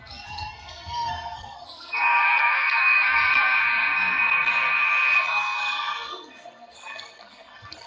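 Gymnasium scoreboard horn sounding one steady, loud blast of about four seconds, signalling the end of a timeout, over crowd chatter.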